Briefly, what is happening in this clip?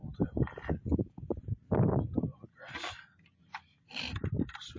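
Thick fish chum mixed with sand being stirred in a plastic bucket: irregular knocks and scrapes of the stirrer against the bucket, coming in uneven bursts.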